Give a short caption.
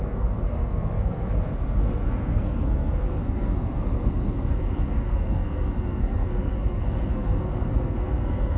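Corsica Ferries passenger ferry's engines heard across the harbour water: a steady low rumble with a constant hum.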